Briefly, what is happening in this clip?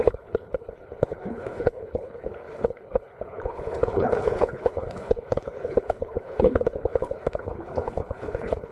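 Muffled rushing and gurgling of water around a camera held underwater, with many small crackling clicks throughout.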